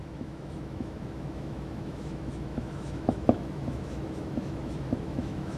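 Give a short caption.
Marker writing on a whiteboard: faint squeaks and taps of the tip as symbols are written.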